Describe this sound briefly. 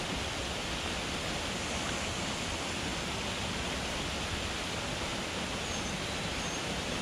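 Steady rush of a small creek cascade pouring over rock into a pool, an even, constant water noise.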